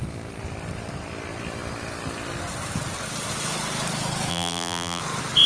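Motorcycle engine approaching on a wet road, growing louder through the second half. Near the end comes a short, loud, high-pitched steady tone lasting about half a second.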